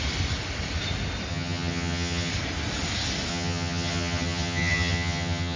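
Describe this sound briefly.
Single WAP-4 electric locomotive running past on the track with no coaches.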